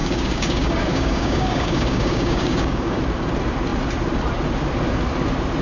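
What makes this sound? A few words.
diesel locomotive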